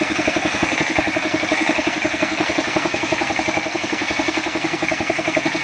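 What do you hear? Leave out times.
Engine of a homemade circular saw mill running steadily, with a fast, even firing rhythm.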